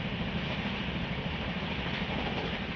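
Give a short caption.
Express train running at speed, heard from aboard the coach: a steady loud rumble of wheels on rail and rushing air.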